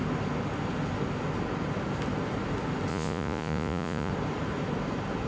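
Scissors cutting a printed floral sheet: a few faint, soft snips over steady room hiss.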